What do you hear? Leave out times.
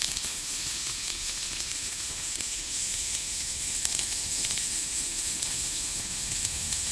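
Beef steak with butter and garlic sizzling in a cast-iron grill pan over a wood fire.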